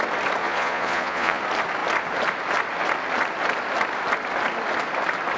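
Concert-hall audience applauding, the clapping settling into a steady rhythmic beat of about three claps a second.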